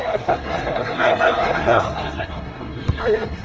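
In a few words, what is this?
football match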